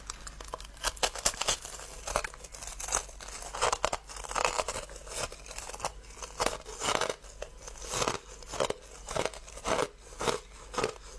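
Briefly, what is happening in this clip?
Crushed ice packed into balls being bitten and chewed, a steady run of sharp crunches one after another.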